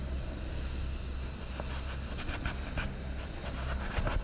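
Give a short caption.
Dive boat's engine running with a steady low drone, with wind and a run of knocks and rattles from gear on deck.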